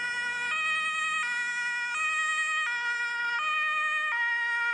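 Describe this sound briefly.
Two-tone emergency-vehicle sirens (German Martinhorn) alternating between two pitches, more than one horn sounding together, over passing road traffic.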